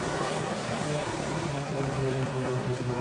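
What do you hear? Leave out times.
Curtiss P-40 Warhawk and P-36/Hawk 75 piston-engine fighters flying overhead in formation: a loud, steady propeller and engine drone.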